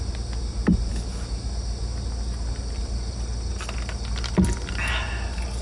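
Steady chirring of crickets and other insects, with two short sharp knocks, about a second in and again past the middle, and a brief soft hiss just after the second knock.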